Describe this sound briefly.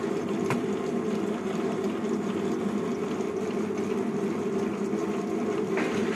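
Cow dung log making machine (screw extruder) running steadily with a constant drone as it presses out a square log of cow dung.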